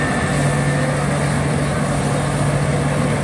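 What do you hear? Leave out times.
Warmianka wide-drum threshing machine running on its flat-belt drive while sheaves are fed into it: a steady low hum under dense, even machine noise.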